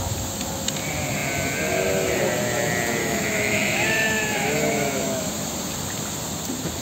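Several faint animal calls overlapping, a cluster of short rising-and-falling calls from about a second in until about five seconds in.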